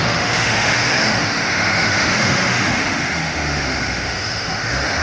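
Land Rover Defender turbodiesel engine pulling at low revs as the truck crawls cross-axled through a rutted ditch, its engine speed wavering gently up and down, with a steady hiss over it.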